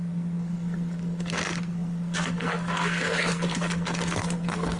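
Plastic zip-lock tobacco bag crinkling and rustling as it is handled, in faint short bursts about one and a half seconds in and again a little later, over a steady low hum.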